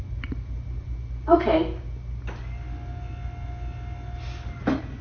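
A short, faint voice reply about a second in. Then the electric motor of a voice-controlled home hospital bed runs with a faint, steady whine for about two and a half seconds, raising the head section, and stops with a soft knock.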